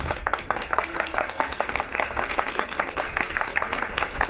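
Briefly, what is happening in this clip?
A crowd applauding, many hands clapping steadily with no break.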